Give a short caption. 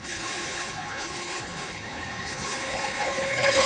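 Radio-controlled off-road cars' motors whining as the cars race round the track, the pitch rising and falling with the throttle.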